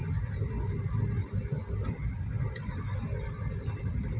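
Low, steady rumble of a car's engine and running gear heard from inside the cabin.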